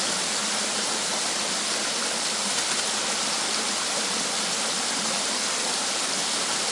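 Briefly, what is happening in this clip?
Small mountain stream cascading over rock, a steady, even rush of water.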